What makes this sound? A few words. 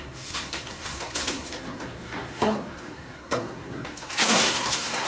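rustling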